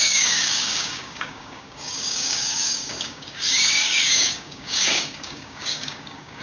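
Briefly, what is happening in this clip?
Electric motors in a robot's neck and head whirring in bursts as the head swings through a motion sequence.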